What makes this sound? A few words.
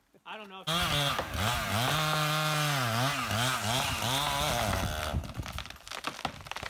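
chainsaw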